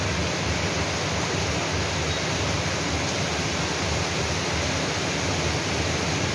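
Steady, even hiss of heavy rain falling, with no let-up or single drops standing out.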